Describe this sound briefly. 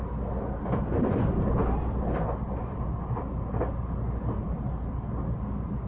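Onboard running sound of a JR 223-5000 series electric train: a steady low rumble of wheels on rail.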